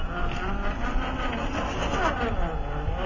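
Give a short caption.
Brushed electric motor and geartrain of a Traxxas TRX-4 1/10-scale RC crawler whining, the pitch rising and falling over and over as the throttle is worked while it crawls over rocks.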